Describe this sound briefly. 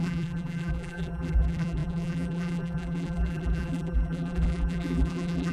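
Double-stack intermodal freight cars rolling past: a steady, loud rumble of wheels on rail, with thin, steady high tones over it for most of the time.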